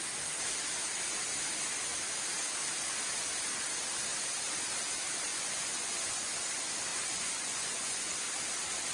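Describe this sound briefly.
Small mountain waterfall cascading over rock ledges: a steady, even rush of falling water.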